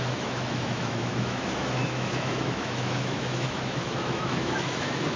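Ocean surf and wind buffeting the microphone, with the steady low drone of boat engines underneath.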